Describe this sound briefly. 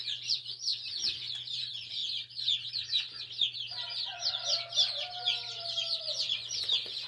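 A brooder full of young chicks peeping without pause, a dense stream of high, falling chirps from many birds at once.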